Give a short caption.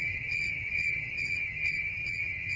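Crickets chirping faintly.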